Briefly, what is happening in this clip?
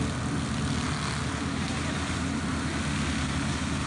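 Kubota SVL95 compact track loader running steadily with its forestry mulcher head, a continuous heavy machine noise of diesel engine and spinning mulcher drum.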